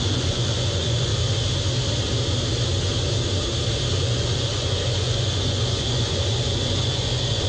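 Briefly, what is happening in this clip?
Jet fighter engine and airflow noise heard from inside the cockpit in flight: a steady deep rumble with a thin high whine held throughout.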